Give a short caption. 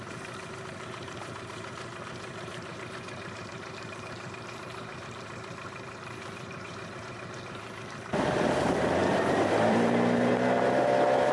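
Yamaha 8 hp outboard motor on an inflatable boat running steadily at low throttle.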